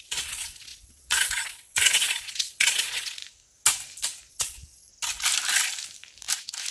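A rake dragged through 3-inch clean gravel, the stones clinking and grinding in a series of short, irregular scrapes.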